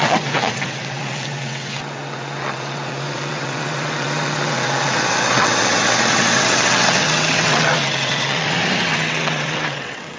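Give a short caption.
Mercedes-Benz GLC SUV driving off-road over loose gravel: the engine runs under load while the tyres hiss and stones click against them.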